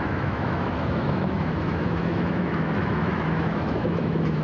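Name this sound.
freight train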